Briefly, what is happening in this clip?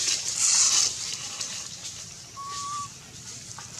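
Dry leaf litter rustling.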